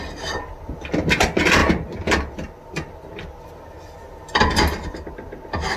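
Kitchen handling sounds: irregular knocks, clinks and rustles of cookware and utensils being moved about on a counter, the sharpest knock about one and a half seconds in.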